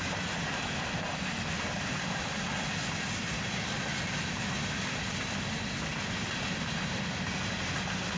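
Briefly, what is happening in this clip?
Covered hopper cars of a BNSF unit grain train rolling past steadily: a continuous rumble of steel wheels on rail.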